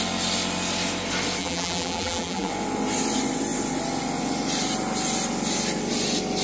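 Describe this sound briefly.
Compressed-air spray gun hissing in repeated short bursts as sanding sealer is sprayed onto bare wood. A steady machine hum runs underneath.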